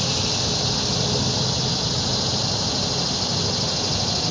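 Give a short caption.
Riverside outdoor ambience: a steady high insect chorus over a low engine hum from distant traffic or a boat.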